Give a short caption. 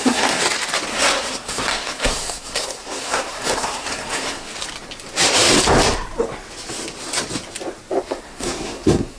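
Cardboard shipping box being opened and unpacked: scissors cutting packing tape, cardboard flaps scraping and rustling, and plastic-wrapped parts being pulled out, in irregular bursts with sharp clicks.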